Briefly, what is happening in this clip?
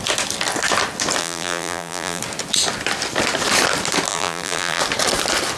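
Freeze-dried fruit pouches crinkling and crackling as two bags are opened and handled.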